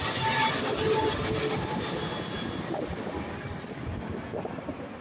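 Jet noise from a Boeing 777-300ER's two GE90-115B turbofans as the airliner passes low overhead on landing approach. It is a dense rumble that fades as the plane moves away, and its higher hiss drops off about three seconds in.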